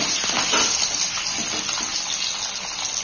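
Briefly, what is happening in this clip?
Chopped shallots sizzling in hot oil with mustard seeds and dals in an iron kadai, the tempering (thalippu) for a chutney.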